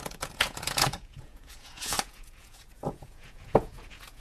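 A deck of large oracle cards being hand-shuffled: irregular slaps, snaps and brief rustles of the card stock, with one sharper snap about three and a half seconds in.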